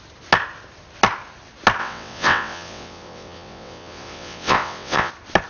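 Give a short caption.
Small axe chopping into the top of an upright wooden stake.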